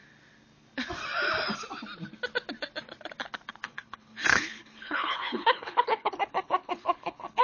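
A person laughing in long runs of rapid, breathy bursts, with a sharp click about four and a half seconds in.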